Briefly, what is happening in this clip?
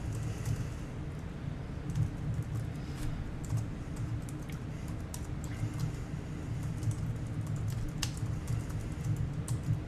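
Typing on a computer keyboard: irregular runs of light keystroke clicks with short pauses, over a steady low background hum.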